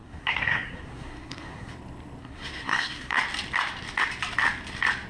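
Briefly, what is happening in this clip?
Seasoning shaker shaken over a roast.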